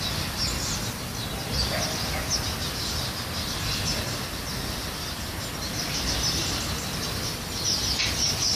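Many small birds chirping in short, quick calls over a low steady rumble, the chirping growing busier near the end.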